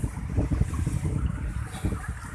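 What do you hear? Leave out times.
Wind buffeting the microphone outdoors.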